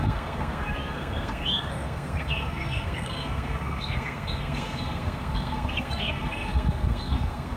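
Small birds chirping, many short quick notes in a busy stream, over a steady low outdoor rumble.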